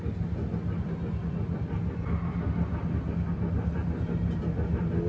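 Wattman electric mall train running with a steady low hum. About four and a half seconds in, its whistle starts: several tones sounding together as one held chord.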